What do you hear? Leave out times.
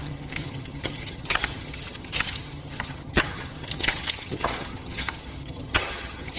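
Blocks of gym chalk crushed and crumbled by hand, giving a steady run of dry, sharp crunches and crackles as the chalk breaks into chunks and powder.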